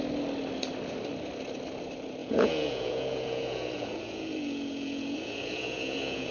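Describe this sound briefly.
KTM 200 EXC two-stroke single-cylinder dirt bike engine revving up and down under the rider's throttle on tight singletrack, with a few sharp knocks from the bike over the trail. The bike is running a trashed expansion pipe.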